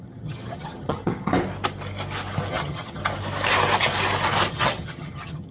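Hands rummaging through a box packed with dissolvable packing peanuts: irregular rustling and light crunching with scattered clicks, busiest a little past the middle.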